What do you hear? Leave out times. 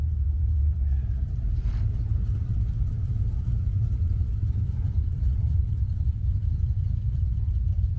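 Engines of classic cars rumbling low as they roll slowly past one after another.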